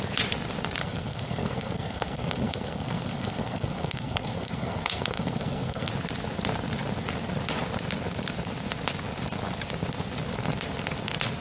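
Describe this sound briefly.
Wood campfire burning, logs crackling with irregular sharp pops over a steady low rush of flame.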